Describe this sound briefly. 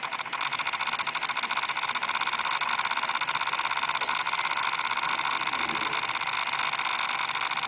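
A steady machine hum made up of several steady tones over a faint hiss, unchanged throughout.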